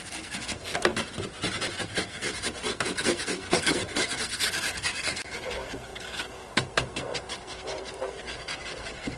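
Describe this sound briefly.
A flat hand tool scraping a dry mud wall.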